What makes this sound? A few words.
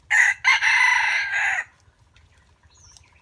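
rooster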